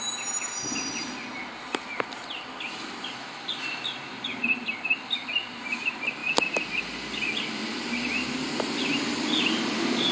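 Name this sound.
birds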